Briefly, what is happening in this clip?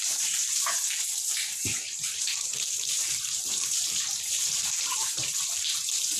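Water running from a garden hose and splashing as the strainer and filter bag of a soy milk grinding machine are rinsed clean by hand, with a few light knocks of the parts.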